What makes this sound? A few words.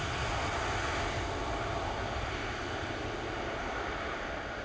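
airliner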